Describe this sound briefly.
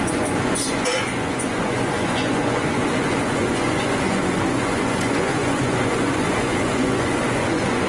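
Steady rushing roar of a commercial kitchen: extraction hood fan and lit gas range burners running.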